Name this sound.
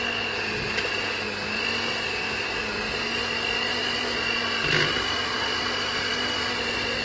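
hand mixer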